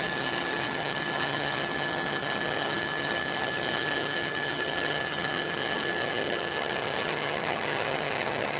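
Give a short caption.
E3 series 0 and E5 series Shinkansen train pulling out and accelerating past the platform: steady rushing wheel-and-rail noise.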